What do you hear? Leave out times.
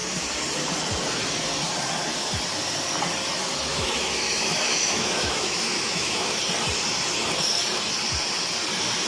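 Samsung canister vacuum cleaner switched on and running steadily on its newly fitted motor, a loud, even rushing of air: the test run after the motor replacement.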